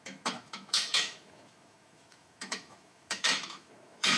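Small steel pistol parts set down into a pan of WD-40 by hand, clinking against the enamel pan: about ten short clicks, mostly in pairs, at irregular intervals.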